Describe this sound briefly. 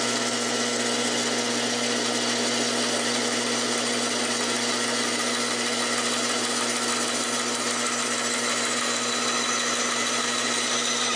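Bandsaw running steadily, its motor humming while the blade cuts through a turned wooden blank to split it in two.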